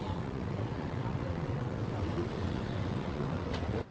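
Steady street traffic noise, a continuous even rush of passing vehicles with faint voices mixed in, cutting off abruptly at the end.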